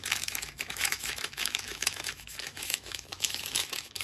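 Packaging crinkling and rustling in handling as diamond-painting tools are unpacked, a dense run of crackles.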